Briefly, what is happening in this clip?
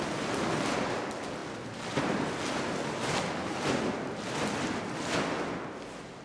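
Blue plastic bag being bunched and gripped by hand, crinkling and rustling loudly with many sharp crackles.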